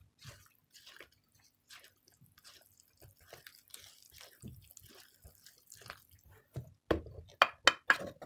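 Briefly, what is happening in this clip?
Silicone spatula stirring flour into a wet, sticky dough in a bowl: irregular soft squelching and scraping.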